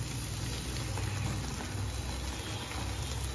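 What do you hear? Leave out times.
Butter and oil sizzling gently in a nonstick pan as cubes of paneer are set down in it one after another, with a few faint soft taps.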